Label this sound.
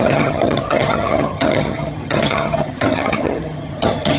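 ladle and pot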